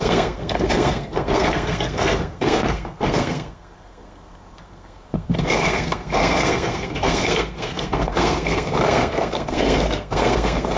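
Plastic Lego bricks being handled and pressed onto a model, clicking, rattling and scraping against a wooden table in two stretches of clatter with a short pause between.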